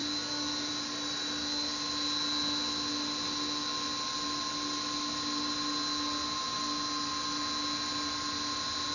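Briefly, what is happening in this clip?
Milltronics VMD30-F CNC vertical machining center running under power: a steady machine whine of several held tones over a hiss.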